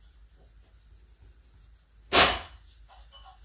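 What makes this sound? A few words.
breathing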